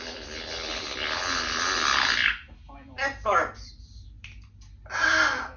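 Congo African grey parrot vocalising: a long, breathy, raspy sound lasting nearly three seconds, then two short chattering calls a couple of seconds apart.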